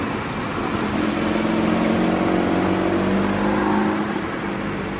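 Transrapid 09 maglev train gliding slowly along its guideway, giving out an electric hum of several steady tones. The hum swells about a second in and fades again near the end.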